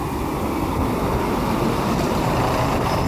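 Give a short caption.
Road traffic noise, with motor vehicles passing on the street.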